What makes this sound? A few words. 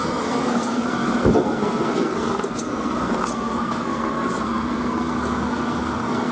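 fire truck siren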